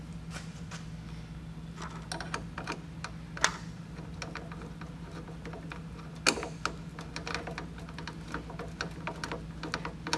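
Irregular light clicks and taps of hands handling wires, wire nuts and plastic connectors in the open control compartment of a tankless water heater, with a couple of sharper clicks, over a steady low hum.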